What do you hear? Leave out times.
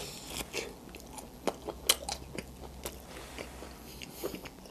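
A person chewing a slice of ham-and-pineapple pizza close to a clip-on microphone.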